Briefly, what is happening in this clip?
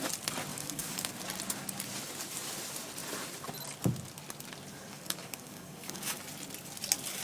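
Egg and bacon sizzling on a large flat griddle, with a metal spatula clicking and scraping against the pan surface.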